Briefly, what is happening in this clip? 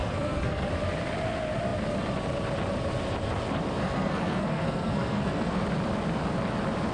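iFlight Nazgul5 V2 five-inch FPV quadcopter's brushless motors and propellers whining at a steady, slightly wavering pitch, over rushing wind noise.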